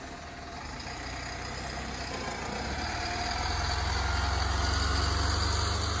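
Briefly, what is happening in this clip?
Diesel engine of a large three-axle fire department logistics support truck driving slowly past.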